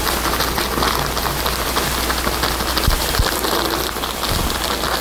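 Close rustling and scuffling as a male dog mounts a female and is held in place, a dense crackle of fur and handling with two short low thumps a little after three seconds in.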